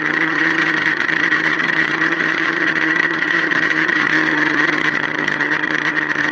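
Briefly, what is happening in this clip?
Motorcycle engine running under way.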